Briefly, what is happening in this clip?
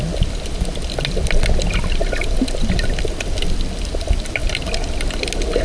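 Water sloshing and rushing, heard muffled from underwater, swelling and fading, with scattered faint clicks.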